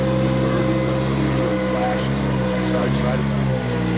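A motor or engine running steadily, a constant hum of several level tones that does not change, with faint speech over it.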